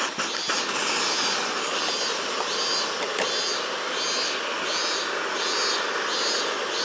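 Iwatani Junior Compact Burner, a butane cassette camping stove, burning with a steady rushing hiss once it catches at the very start, with a few clicks in the first second and one more partway through. A faint high call repeats about every second behind it.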